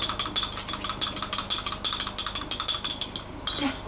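Quick run of light, clicking clinks, several a second, stopping about three and a half seconds in.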